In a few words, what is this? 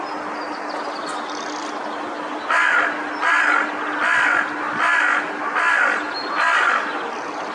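crow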